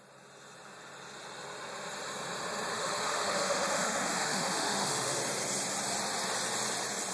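A vehicle driving past: a rushing tyre-and-engine noise that swells to a peak about halfway through and then fades.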